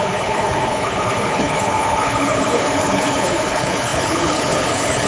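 N scale model train running on a layout: a steady whir with a steady high whine.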